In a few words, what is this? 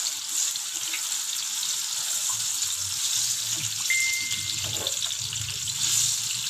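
frying food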